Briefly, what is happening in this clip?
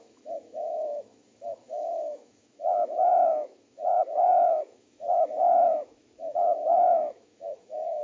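Spotted dove (tekukur) cooing over and over.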